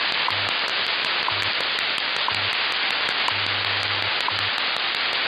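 WWV shortwave time signal heard through a receiver: steady static hiss with a short tick about once a second, and low hum pulses of short and longer lengths carrying the station's time code.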